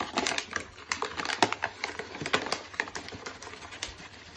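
A measuring cup scooping flour out of a paper flour bag and tipping it into a mixing bowl: a quick, irregular run of clicks, taps and paper crinkles.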